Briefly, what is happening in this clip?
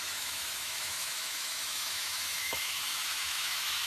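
Vintage Märklin HO model trains rolling over stamped-metal M-track, giving the steady metallic rushing that the track is known for, with a low hum underneath.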